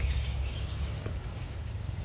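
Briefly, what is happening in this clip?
A forest insect chorus, a steady high-pitched trill, over a low steady rumble.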